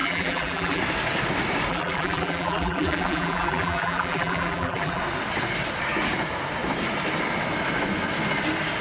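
Intermodal container freight wagons rolling past: a steady, loud rumble and clatter of steel wheels on the rails, with a faint high whine running through it.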